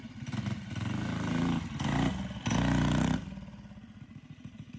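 Stage 4 Predator 212cc single-cylinder four-stroke engine on a Baja Warrior mini bike, revving in uneven surges as it is ridden. The loudest rev comes about three seconds in, then it drops back to a lower, choppy running, on a carburettor the rider says is badly messed up.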